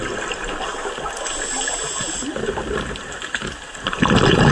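Underwater ambience of a scuba dive: a low water hiss with faint clicks, then about four seconds in a loud low rush of bubbles, typical of the diver breathing out through a scuba regulator.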